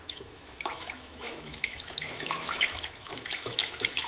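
Wooden spoon stirring milk and egg yolks in a large plastic bowl, the liquid sloshing and splashing in quick irregular strokes that get busier about two seconds in.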